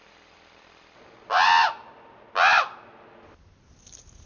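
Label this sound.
crow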